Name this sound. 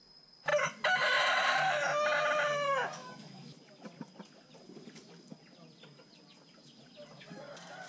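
rooster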